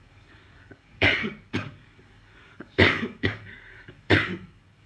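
A man coughing five times: two pairs of coughs, then a single cough near the end.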